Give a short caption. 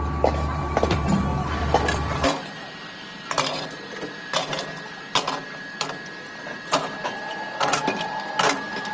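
Repeated metal clanking of broken cast-iron scrap pieces dropped into a steel hopper.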